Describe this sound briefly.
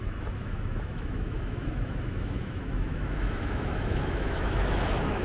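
City street traffic: about five cars passing one after another, each swelling and fading, over a steady low rumble of traffic.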